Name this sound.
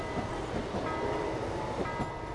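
level crossing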